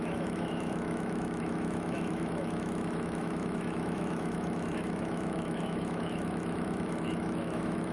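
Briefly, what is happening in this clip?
Twin outboard motors idling steadily at an even level.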